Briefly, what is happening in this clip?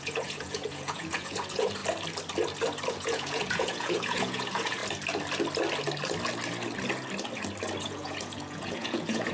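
A gallon of water poured from a plastic jug into a stainless steel pot, splashing steadily as the pot fills.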